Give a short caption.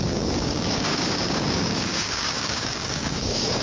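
Loud, steady rushing wind buffeting the microphone of an open-cockpit flexwing microlight trike in flight.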